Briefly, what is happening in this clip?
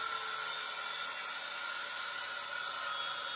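Corded Ryobi circular saw running at speed as it cuts through a wooden board, a steady whine with the blade biting the wood.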